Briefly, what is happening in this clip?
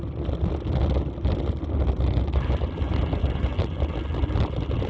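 Steady rumble of wind on the microphone and tyres on gravel while travelling fast along a dirt track, with no clear pauses.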